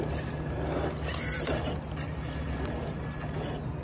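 Traxxas TRX-4 Sport RC crawler driving up, its electric motor and geared drivetrain whirring and rattling, with a louder burst of gear noise about one and a half seconds in. Birds chirp briefly in the background.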